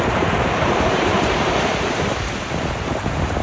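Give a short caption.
Small ocean waves breaking and washing up a sand beach, a steady rushing surf that swells and eases as each wave comes in, with wind buffeting the microphone.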